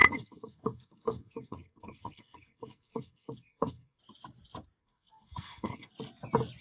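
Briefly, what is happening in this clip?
Stone pestle grinding cooked fish flesh in a stone mortar.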